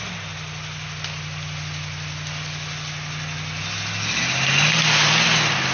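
Pickup truck engine labouring steadily under load while dragging a cedar log. A little over three and a half seconds in it revs harder and louder, its pitch rising and wavering.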